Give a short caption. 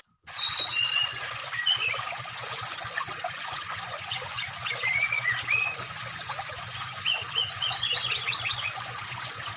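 Brown-chested jungle flycatcher (SRDC) singing a varied run of short chirps, trills and whistles over the steady trickle of a shallow stream.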